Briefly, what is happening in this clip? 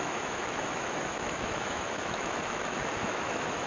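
Steady rush of ocean surf on a beach.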